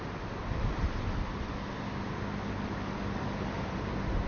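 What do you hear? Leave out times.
Ocean surf breaking and washing up a sand beach, a steady rush of waves.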